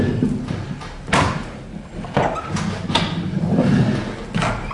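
A rubber J roller pressing paper-backed wood veneer down onto a contact-cemented cabinet panel, with rough rubbing and three sharp knocks or slaps about a second apart as the large veneer sheet and roller meet the panel.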